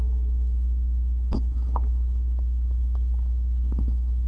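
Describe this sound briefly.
Steady low electrical hum.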